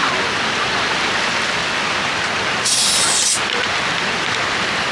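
Plastic soda bottle being picked up and handled, with a short burst of hiss about three seconds in and a few light clicks after it, over a steady background hiss.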